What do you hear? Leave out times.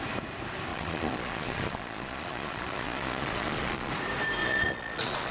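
Cabin of a CAF NS-07 rubber-tyred metro train slowing down.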